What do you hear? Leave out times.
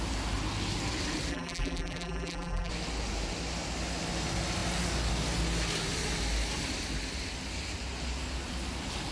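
Road traffic on wet tarmac: car tyres hissing on the rain-soaked road over a steady low rumble.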